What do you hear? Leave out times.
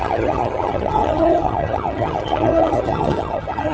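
A siren in a rapid yelp.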